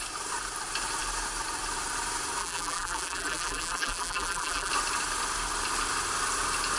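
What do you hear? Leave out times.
Yamaha YBR125's single-cylinder four-stroke engine running steadily under way, with small ticks and rattles.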